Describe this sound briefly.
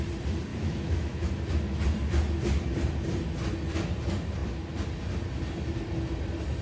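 Freight cars rolling past close by: a steady low rumble of wheels on rail with scattered clicks of wheels over rail joints.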